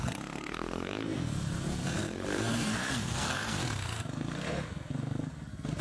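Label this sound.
dirt bike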